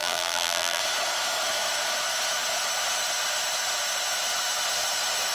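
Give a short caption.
DeWalt 20V Max cordless deep-cut bandsaw's brushless motor and blade running steadily as it cuts through a thick steel pipe, making a continuous high whir that never cuts out. The safety paddle switch is held down the whole way.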